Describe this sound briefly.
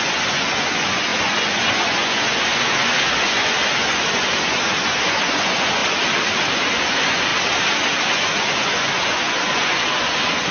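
Fast-moving floodwater rushing through a street: a loud, steady, even rush of water that begins abruptly.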